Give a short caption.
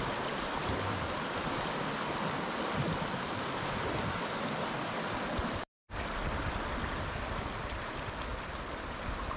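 Shallow rocky stream rushing steadily through riffles.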